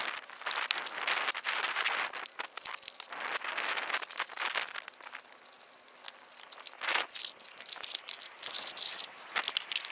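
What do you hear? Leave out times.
Foam RC plane parts being handled and packed into a hard carrying case: irregular rustling and crinkling of foam against foam and case.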